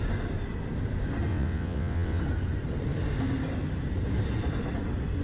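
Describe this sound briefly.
Double-stack container freight train rolling steadily past close by: a continuous loud rumble of the well cars, with wheels clacking over rail joints throughout.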